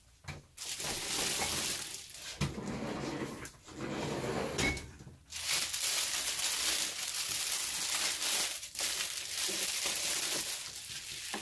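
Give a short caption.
Clear plastic packaging bag crinkling and rustling in repeated bursts as a mini fridge is unwrapped and handled.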